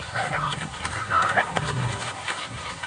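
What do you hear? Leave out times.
Spotted hyenas calling in a rapid, frenzied series of short yelps that rise and fall in pitch, over a low rumble.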